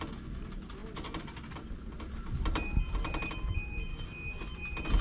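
Poma double chairlift machinery running, with a low rumble and repeated clattering clicks. A high tone that cuts in and out starts about three seconds in.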